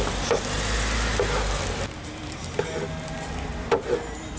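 Knife chopping sundae on a wooden cutting board: four sharp knocks spaced about a second apart, over a steady hiss that drops away about two seconds in.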